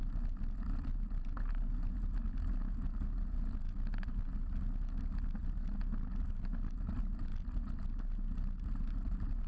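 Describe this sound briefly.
Steady wind rush buffeting the microphone of a camera mounted on a moving road bike, mixed with the hum of tyres on tarmac and a few faint ticks.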